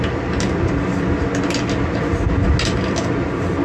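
Scattered metallic clicks and clinks of a socket wrench tightening the nut on a threaded through-rod that clamps a cracked peripheral water pump housing together, over a steady low hum.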